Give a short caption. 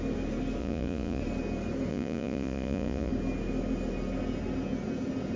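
Steady running noise of a RoRo ferry's engine, picked up by a lavalier mic with its noise cancellation switched off, with a faint high whine running through it.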